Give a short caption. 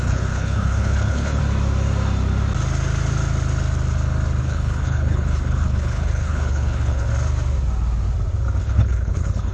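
CFMoto ZForce 950 side-by-side's V-twin engine running at low, changing speed, its pitch stepping up and down as it drives the trail.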